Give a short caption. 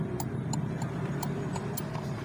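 Light, irregular clicks and taps of the alarm clock's plastic housing and small parts being handled, over a steady low rumble.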